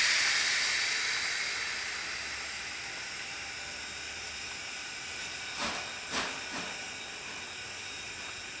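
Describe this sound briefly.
Strasburg Rail Road No. 90, a 2-10-0 steam locomotive, venting steam.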